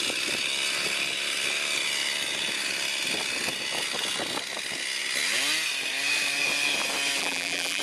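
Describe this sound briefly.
Two-stroke gasoline chainsaw cutting a log.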